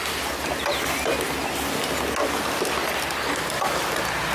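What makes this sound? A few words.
pole climbers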